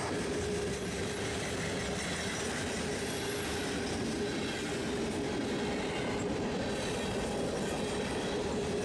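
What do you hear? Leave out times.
Freight cars of a loaded mixed freight train, mostly covered hoppers, rolling steadily past at close range. There is a continuous clatter and rumble of steel wheels on rail under a steady droning tone.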